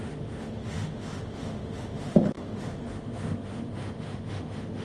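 Steel cleaver slicing an orange into thin rounds on a wooden board: a quick series of faint, crisp cutting strokes, several a second. One louder low thump comes about two and a half seconds in, as the blade or hand knocks the board.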